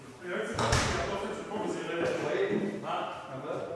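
A person's voice, not in clear words, with a single thump just under a second in.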